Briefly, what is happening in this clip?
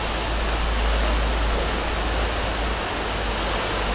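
Steady rain falling, with low rolling thunder.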